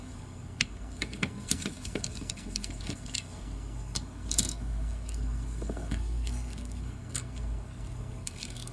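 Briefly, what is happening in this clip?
Scattered clusters of small clicks, taps and light metallic clinks as a Logitech G502 gaming mouse is taken apart by hand: a screwdriver working screws out of its circuit board and the board being handled and lifted from the plastic shell. A steady low hum runs underneath.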